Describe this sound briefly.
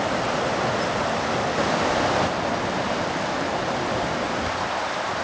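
Steady rushing of the Beas river's rapids: fast water running over rocks.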